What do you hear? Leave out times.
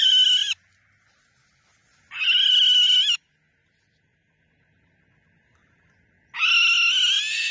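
Barn owl screeching in defence while fighting a hawk.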